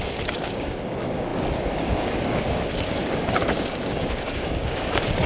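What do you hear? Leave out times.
Wind buffeting the camera microphone over the rattle and jolts of a mountain bike riding fast down a rocky forest trail.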